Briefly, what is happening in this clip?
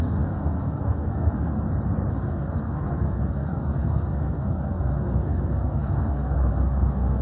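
Steady low hum and rumble of distant industrial plant noise carrying over the trees, under a constant high drone of crickets and a few faint bird chirps.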